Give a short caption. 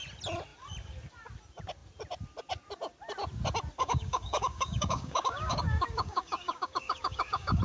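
Chukar partridge calling.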